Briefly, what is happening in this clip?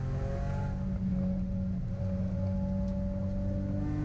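Sports car's engine heard from inside the cabin while lapping a racetrack, climbing in pitch under hard acceleration and dropping back at gear changes or under braking several times, over a steady low road and tyre rumble.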